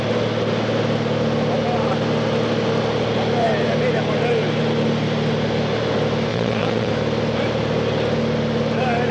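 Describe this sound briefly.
The steady drone of a small propeller plane's engine and propeller, heard from inside the cabin in flight.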